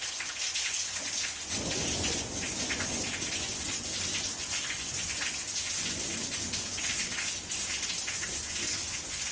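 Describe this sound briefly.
Heavy monsoon rain pouring onto flooded ground, a steady, dense hiss of drops.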